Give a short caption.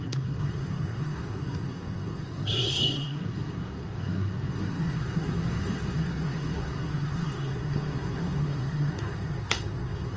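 Plastic back shell of a Samsung Galaxy Tab E tablet being pressed shut by hand, its clips snapping into place with a few sharp clicks, over a steady low background hum.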